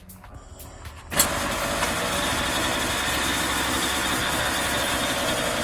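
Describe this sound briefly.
Partner 350S chainsaw's two-stroke engine: quiet with a few light clicks.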